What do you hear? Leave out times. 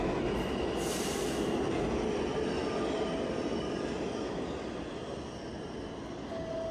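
Subway train noise in a station.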